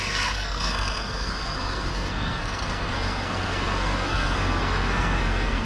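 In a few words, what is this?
wind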